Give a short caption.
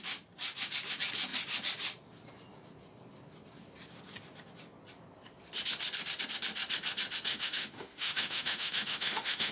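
Sandpaper rubbed by hand in quick back-and-forth strokes over the painted sheet-metal top of a refrigerator, scuffing the old finish before repainting.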